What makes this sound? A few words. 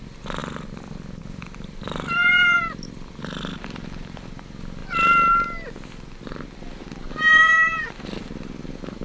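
cat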